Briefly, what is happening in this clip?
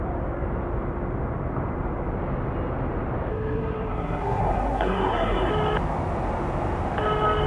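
Steady low hiss.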